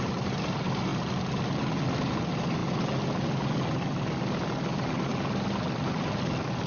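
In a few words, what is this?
lawn mower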